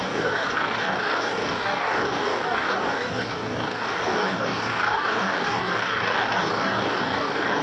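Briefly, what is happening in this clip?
An electric wood chipper fed by a slat conveyor runs under load, with a dense grinding noise as it chews sawmill slab offcuts into chips, over a steady machine hum.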